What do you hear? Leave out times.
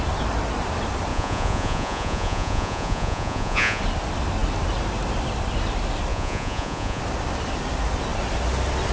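Outdoor background.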